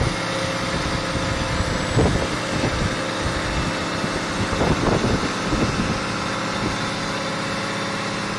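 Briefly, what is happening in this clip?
Heavy oilfield winch truck's diesel engine working the winch under load.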